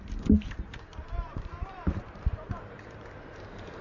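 Pitch-side sound of a five-a-side football match on artificial turf: a few dull thumps of the ball being kicked, the loudest about half a second in, with distant shouts from players.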